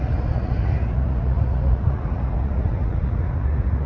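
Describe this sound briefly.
Steady low rumbling noise with no clear single event, of the kind made by vehicles or wind on the microphone.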